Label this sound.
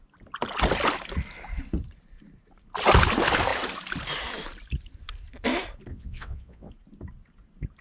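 water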